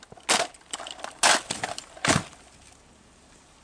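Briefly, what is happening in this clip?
Soldiers' rifle drill.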